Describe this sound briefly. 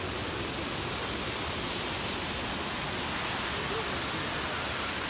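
A steady, even rushing noise with no pitch and no change in level.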